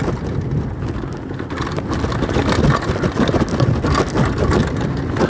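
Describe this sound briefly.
Enduro mountain bike riding fast down a rough dirt and rock trail: a continuous rumble of tyres on the ground with frequent knocks and rattles as the bike takes the bumps.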